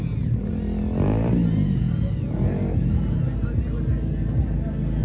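Motorcycle engines revving, with a quick rise in revs a little under one and a half seconds in, over crowd voices.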